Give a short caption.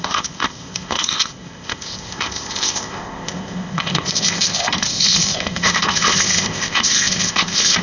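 A brush scrubbing a demolition hammer's metal housing in a basin of kerosene, with rapid clinking and scraping of metal parts and pliers.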